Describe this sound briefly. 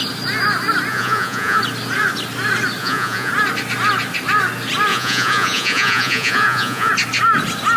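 Birds calling in long runs of quick, repeated notes.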